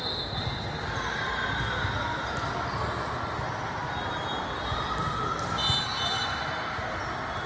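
Echoing ambience of a large sports hall during a volleyball tournament: many voices chattering together, with balls bouncing on the courts.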